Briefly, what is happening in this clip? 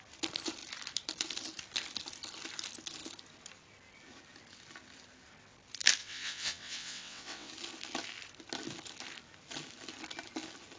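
Dry soap curls and slivers crunching and crumbling between the fingers into powder: a soft, continuous crackling, with a few sharper snaps.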